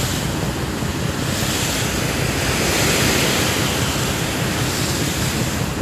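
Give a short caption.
Wind buffeting the microphone and river water rushing and splashing along the hull of a moving boat.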